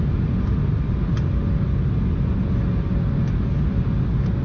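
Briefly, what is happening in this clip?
Steady cabin noise of an Embraer 175 jet on final approach: the low rumble of airflow and its two turbofan engines.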